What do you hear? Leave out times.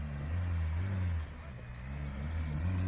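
A 4x4 pickup's engine working hard under load on a steep climb, its pitch rising and falling in surges as the throttle is worked.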